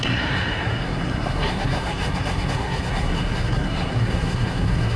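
Blue coloured pencil rubbing faintly on sketchbook paper in shading strokes, over a steady low hum.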